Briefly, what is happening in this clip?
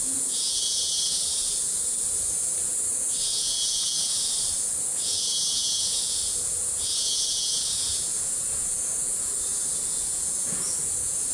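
Lowland rainforest insect chorus: a steady high-pitched drone throughout.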